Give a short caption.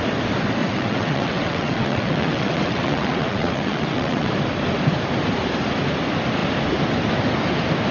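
A river in full flood.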